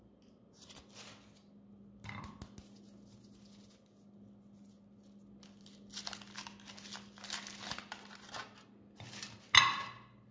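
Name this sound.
plastic wrapper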